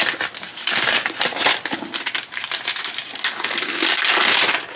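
Gift wrapping paper crinkling and rustling in irregular bursts as a wrapped hardcover book is unwrapped by hand, busiest about a second in and again around four seconds in.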